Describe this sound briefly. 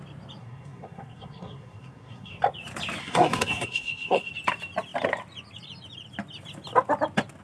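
Young chicks peeping: many short high cheeps, with scattered sharp taps and a low steady hum underneath.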